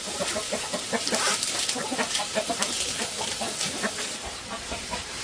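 Chickens clucking faintly: many short, irregular calls, with a few light clicks among them.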